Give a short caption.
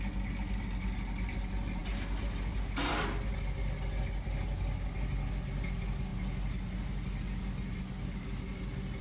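Cammed 6.0-litre LS V8 in a swapped Chevy Colorado idling through an aftermarket exhaust with turn-down tips.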